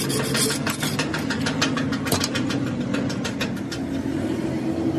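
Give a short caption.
Hand-tool strokes rasping on steel, in bursts of quick back-and-forth strokes, with a steady low hum underneath.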